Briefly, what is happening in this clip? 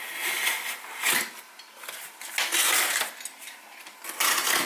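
A cardboard shipping box being opened by hand: packing tape slit with a cutter and cardboard flaps pulled and scraped, heard as irregular rustling and scraping bursts.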